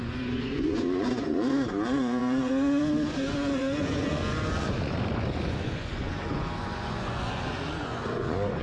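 1991 Yamaha WR250 two-stroke engine racing, heard from on board, with its pitch rising and falling as the throttle is worked and holding steady for a couple of seconds near the middle.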